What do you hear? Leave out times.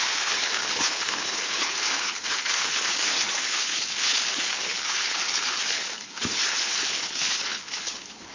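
Tissue paper crinkling and rustling as a gift package is unwrapped by hand, a steady papery noise broken by a few brief pauses and a sharp click.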